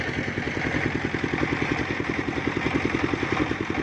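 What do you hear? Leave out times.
Single-cylinder horizontal diesel engine running steadily, driving a trailer-mounted circular sawmill as coconut trunk is fed through the blade and cut into beams.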